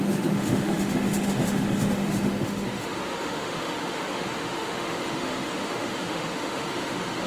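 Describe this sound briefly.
35mm film-handling machinery in a projection booth.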